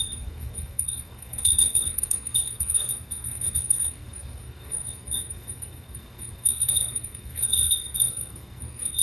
Sound effects > Objects / House appliances
The clinging and jingling of keys.